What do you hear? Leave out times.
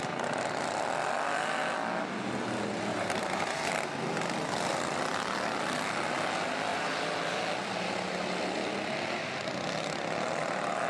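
Several racing lawn tractors' small engines running hard and revving, their pitch rising and falling as they pass.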